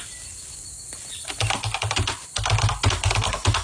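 Rapid crackling and rustling of leaves and dry leaf litter as someone pushes into a large clump of crinum lily, with low thumps among it. It starts about one and a half seconds in after a quiet moment.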